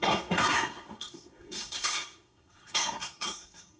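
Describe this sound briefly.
Kitchen clatter: dishes, pans and metal utensils clinking and knocking over and over.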